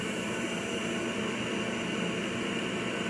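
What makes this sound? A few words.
vacuum cleaner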